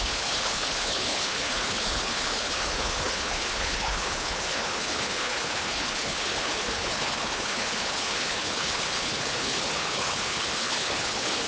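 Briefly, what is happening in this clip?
Waterfall of many thin streams pouring over a mossy rock face into a shallow pool: a steady, even rushing hiss.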